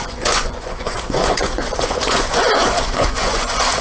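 Handling noise from a small item being opened: a run of short rasping scrapes and rustles, with a sharp one about half a second in and a small click near the end.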